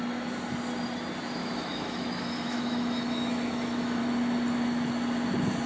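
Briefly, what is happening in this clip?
An NJ Transit diesel-hauled commuter train approaches the station, its engine hum growing stronger as it nears.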